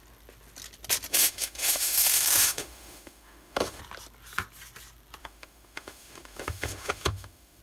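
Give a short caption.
Tissue paper stuffing inside a handbag rustling and crinkling in irregular bursts as a hand works inside the bag, with a few sharp clicks in between.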